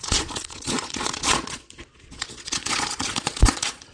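Foil wrapper of a Topps Holiday Baseball card pack being torn open and crinkled by hand, in a run of short rips and crackles. A single sharp thump comes near the end.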